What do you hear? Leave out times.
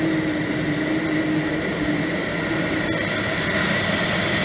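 Swiwin 170B model jet turbine heard from on board the aircraft.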